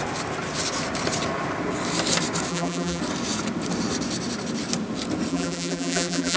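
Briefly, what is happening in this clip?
A pen scratching across paper as words are written by hand in cursive: an irregular run of short scratchy strokes.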